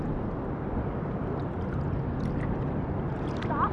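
Choppy sea water lapping and sloshing against a camera held at the surface, a steady watery hiss with small splashes and drips.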